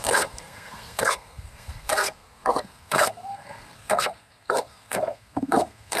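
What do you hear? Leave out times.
Metal spatula scraping and knocking against a metal wok while stir-frying.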